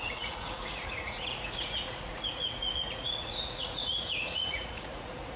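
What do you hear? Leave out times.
Songbirds singing, phrase after phrase of quick chirps and trills, over a faint steady hum.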